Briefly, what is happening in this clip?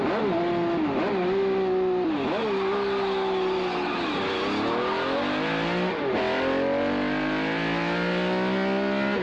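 Ferrari 275 GTB V12 engine driven hard.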